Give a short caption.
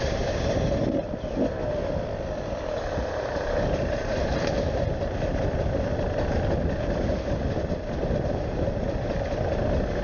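Enduro motorcycle engine running at steady revs while riding, over heavy low wind rumble. A short falling whine sounds late on.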